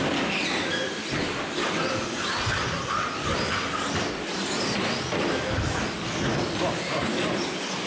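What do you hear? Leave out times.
Several electric 1/10-scale short course RC trucks racing on carpet: overlapping motor whines that rise and fall as they accelerate and brake, with frequent knocks and clatter from the trucks hitting each other and the track borders, echoing in a large hall.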